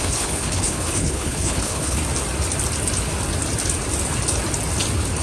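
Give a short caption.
Steady rain falling on wet pavement, with many close drops tapping and a low rumble underneath.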